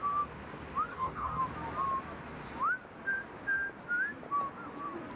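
A person whistling a tune: short held notes and quick upward slides, one note at a time.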